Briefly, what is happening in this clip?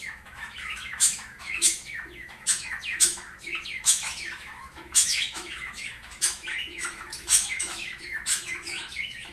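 Steel oil ring being set into the bottom groove of a piston by hand: a run of light metallic clicks and scrapes.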